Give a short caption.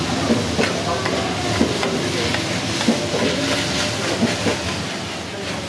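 Yakisoba noodles sizzling on a hot iron griddle, a steady hiss with steam, while metal spatulas scrape and clack against the plate now and then as the noodles are tossed.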